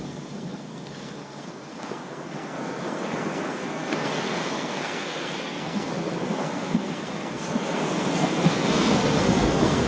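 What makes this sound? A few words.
ocean surf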